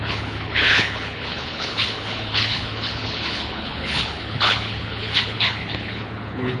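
Footsteps scuffing on a dusty, gritty concrete floor, a short gritty scrape at about one or two steps a second, over a steady low hum.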